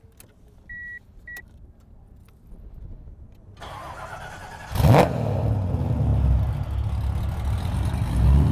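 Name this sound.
car engine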